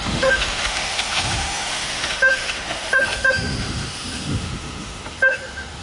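1/5-scale electric radio-controlled motorbikes racing past, their motors and drivetrains giving a high hissing whine that fades toward the end, with a few short, sharp chirps.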